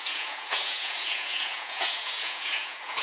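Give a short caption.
Hot Wheels die-cast toy cars rattling along plastic Trick Tracks track, with a steady clattering noise and many small clicks and knocks.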